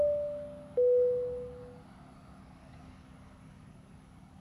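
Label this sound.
jet airliner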